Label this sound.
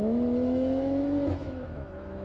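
car exhaust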